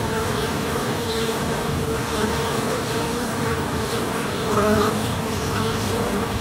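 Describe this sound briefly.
Honeybees buzzing at the entrance of their hive: a steady hum of many wings as foragers land, crawl and take off.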